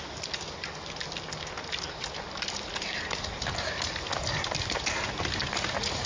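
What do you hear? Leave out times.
Footsteps and ski-pole tips striking dry grass and dirt as children run uphill with walking poles: a rapid, irregular patter of crunches and clicks that grows denser and louder as they come close, over a steady low rumble.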